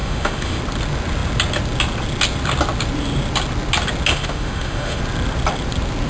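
Computer keyboard keystrokes as a search is typed: a dozen or so faint, irregular clicks, two or three a second, over a low steady hiss.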